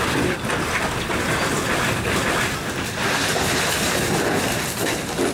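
Hands scraping and sifting through gravel and broken concrete rubble: a dense run of crunching and rattling that stops about five seconds in.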